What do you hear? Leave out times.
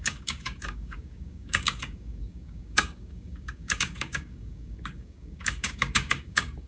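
Typing in short bursts on a typewriter-style mechanical keyboard with blue switches.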